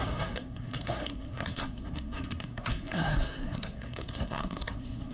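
Plastic gallon jug being handled on a concrete floor: a run of irregular light clicks and taps, with a brief crinkle of plastic about halfway through.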